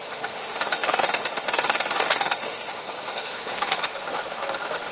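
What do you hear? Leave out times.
Cabin noise inside a Volvo Olympian double-decker bus: the engine running under a steady rattle of the body panels and windows.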